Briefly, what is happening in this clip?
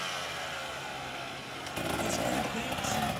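Off-road dirt bike engines revving up and down in repeated bursts as the riders work over obstacles, with people's voices in the background.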